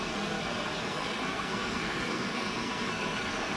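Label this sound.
steam locomotive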